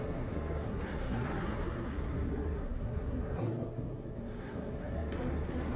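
Ice hockey game on the ice: a steady rumble and scrape of skates on the ice, with a sharp clack about halfway through and a few fainter knocks.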